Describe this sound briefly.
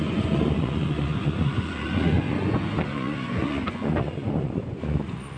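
KTM Duke 200's single-cylinder engine running under way.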